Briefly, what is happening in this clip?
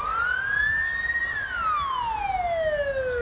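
Wailing siren of a UAZ rescue-service van, in slow up-and-down cycles.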